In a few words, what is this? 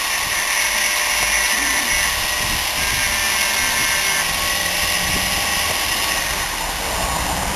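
background noise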